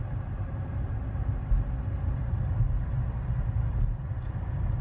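Steady low rumble of a car's engine and road noise heard from inside the cabin.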